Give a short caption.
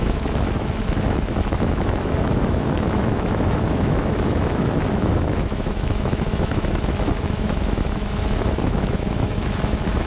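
Strong wind rushing over the microphone of a hovering DJI Phantom 2 quadcopter's camera, with a steady hum from the drone's propellers underneath.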